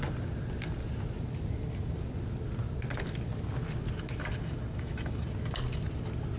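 A few scattered light clicks and taps as gloved fingers pull a thin internal wire and its connector free of a laptop's plastic chassis, the sharpest a little before the end, over a low steady hum.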